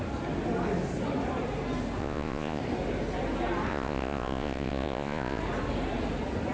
Soundscapes > Indoors
Walla people Dutch intern shopping mall Hoog Catharijne 2026-01 HZA
iPhone 6 stereo recording of walla of Dutch crowd in a large shopping mall (Hoog Catharijne) in Utrecht, the Netherlands.
Dutch, talking, crowd, shop, people, ambience, walla, chatter, voices